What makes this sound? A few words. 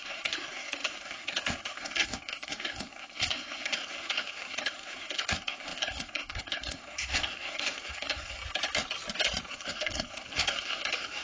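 stationary engine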